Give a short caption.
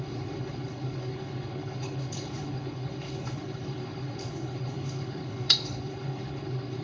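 Kitchen clatter.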